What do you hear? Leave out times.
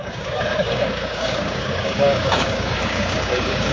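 A vehicle engine idling with a steady low rumble, under faint voices of men talking.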